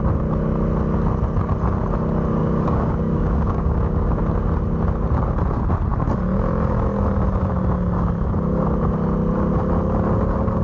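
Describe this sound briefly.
Honda VTX1300C's V-twin engine running steadily while riding.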